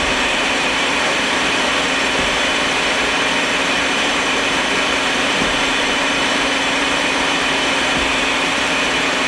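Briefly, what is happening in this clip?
Citizen A32VII Swiss-type CNC automatic lathe machining a small metal part under cutting oil: a steady mechanical whir of spindles, tooling and coolant, with a low hum and a high whine held throughout.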